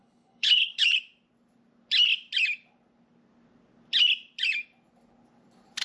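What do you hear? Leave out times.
Pet budgerigar calling: a few soft chirps.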